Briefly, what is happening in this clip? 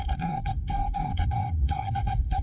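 Receiver audio from a Xiegu X6100 HF transceiver.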